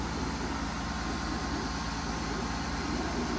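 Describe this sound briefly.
100 W CO2 laser cutter running a cutting job: a steady whir of machine noise with a low hum.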